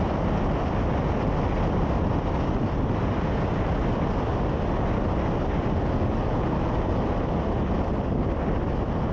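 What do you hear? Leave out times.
Car driving at road speed.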